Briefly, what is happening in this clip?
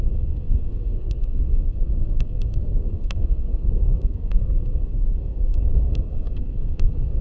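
Wind rushing over the camera's microphone on a tandem paraglider in flight: a loud, steady low rumble, with scattered faint clicks throughout.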